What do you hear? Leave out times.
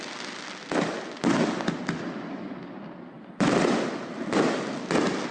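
Aerial firework shells bursting in quick, uneven succession: a series of sharp bangs, each trailing off into a fading echo.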